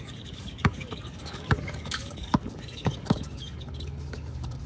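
A basketball being dribbled on a concrete court: six sharp bounces in the first three and a half seconds, roughly one a second, with the last two close together.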